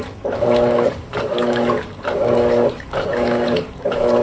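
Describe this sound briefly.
Electrolux LWI13 washing machine agitating a load of towels in water.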